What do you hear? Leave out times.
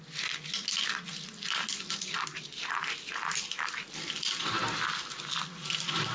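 Hands crushing and rubbing a heap of dry, brittle soap chips.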